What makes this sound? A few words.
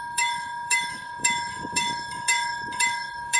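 level crossing bell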